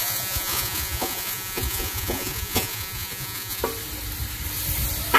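Hechi shak greens frying in garlic oil in a karai, a steady sizzle, while they are stirred, with the utensil scraping and knocking on the pan about eight times.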